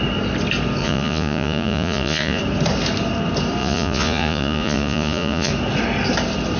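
Hands mixing and kneading wet flour dough for dumplings in a stainless steel bowl: soft squishing, with a few sharp clicks and taps against the metal bowl, over a steady faint hum.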